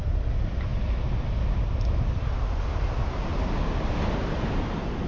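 Wind rumbling on the microphone over the steady wash of surf breaking on the beach.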